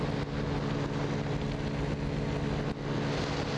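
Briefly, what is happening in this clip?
Small aircraft's engine droning steadily in cruise, heard from on board with wind rushing over the microphone.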